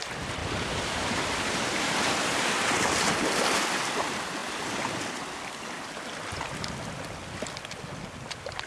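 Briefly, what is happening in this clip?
A wave washing in over a flat rock shore platform.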